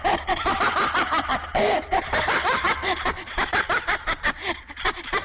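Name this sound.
laughter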